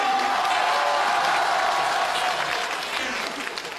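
A studio audience applauding, steady at first and dying away in the last second or so.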